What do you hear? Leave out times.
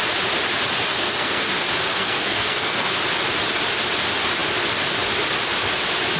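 Tall waterfall: a steady, unbroken rush of falling water, even in level throughout.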